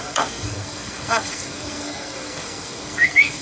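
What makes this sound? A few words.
myna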